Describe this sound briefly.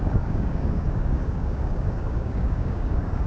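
Wind buffeting the camera's microphone: a loud, steady low rumble that rises and falls in gusts.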